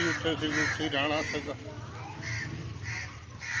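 A bird cawing several times, harsh crow-like calls, over a man talking in the first second or so.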